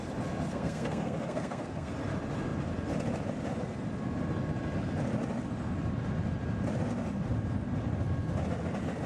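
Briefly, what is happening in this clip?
Double-stack container freight train rolling steadily past, its wheels clicking over the rail joints.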